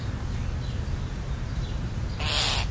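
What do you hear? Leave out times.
Crow cawing.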